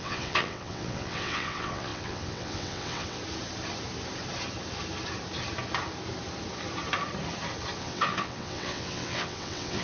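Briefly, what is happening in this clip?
A long metal ladle stirring spices frying in oil in a large aluminium pot: a steady sizzle.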